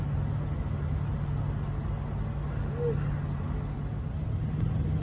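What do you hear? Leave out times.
An old pickup truck driving at highway speed, heard from inside the cab: steady engine drone and road noise.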